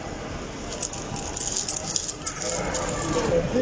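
Indistinct voices of people talking in a busy hall, with faint scattered clicks and rattles; a voice becomes clearer in the second half.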